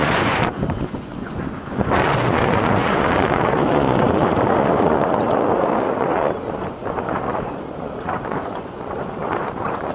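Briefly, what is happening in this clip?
Wind buffeting the microphone over choppy open water.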